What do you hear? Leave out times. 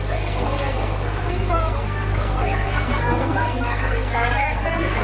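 Busy wet-market stall: people talking in the background over a steady low hum and the bubbling of aerated live-seafood tanks.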